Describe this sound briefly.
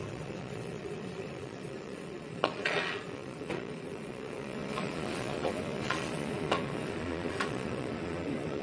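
Metal ladle clanking and scraping against a steel wok as squid and vegetables are stir-fried, over a steady sizzle.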